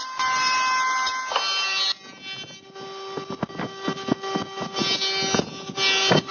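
Table saw running with a steady whine as its blade cuts through a piece of wood held upright in a jig; it cuts off abruptly about two seconds in. Then a pen scratches in short, irregular strokes as it traces around a cardboard template on a wooden block, over a low steady hum.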